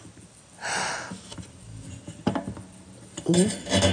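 Metal clicks and clatter from a clamp-on stand's metal arm being handled and fitted, with a short scraping rustle about a second in. Near the end a person makes a wordless vocal sound.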